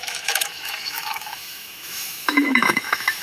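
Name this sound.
liquid pouring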